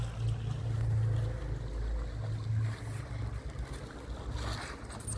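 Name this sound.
boat motor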